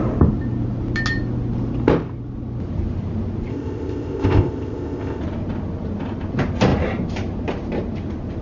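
Scattered knocks and clinks of things being handled in a kitchen, around a bowl on the counter and at an open refrigerator. The loudest is a sharp knock a little over one and a half seconds in.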